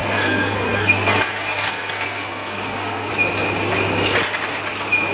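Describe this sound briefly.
Rotary bottle washing, filling and capping machine running, its infeed conveyor carrying amber glass bottles: a steady low hum with an on-and-off high-pitched whine and a few sharp clicks.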